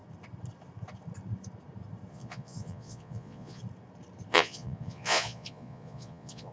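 Hands unfolding a folded polyester jersey in a cardboard box: scattered light rustles and taps, with two louder rustles a little past halfway, the second one longer.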